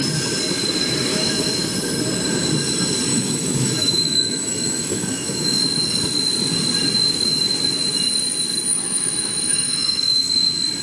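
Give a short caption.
SEPTA Broad Street Line subway train running slowly around a tight curve.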